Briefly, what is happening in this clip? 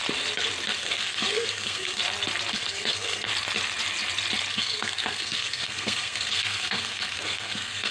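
Ginger strips sizzling in hot oil in a metal pan, stirred with a wooden spatula that scrapes and knocks against the pan in frequent sharp clicks over a steady hiss.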